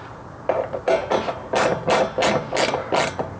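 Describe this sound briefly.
Hand ratchet tightening a bolt.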